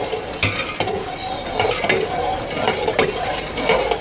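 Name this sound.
spoon stirring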